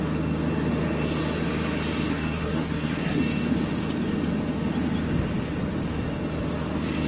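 Claas 95E tractor's diesel engine running steadily under load, pulling a Lemken Diamant 11 nine-furrow semi-mounted plough through the ground.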